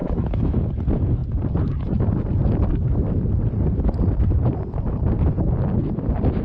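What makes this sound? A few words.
wind noise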